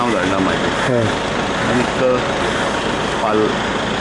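A man speaking in short, broken phrases over a steady background hum of road traffic.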